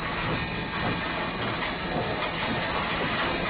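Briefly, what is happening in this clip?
Steam locomotive 3025, a 2-8-2, under way, heard from its cab: steady running noise of the engine and wheels on the track with rail clicks and steam hiss, over a constant high-pitched whine.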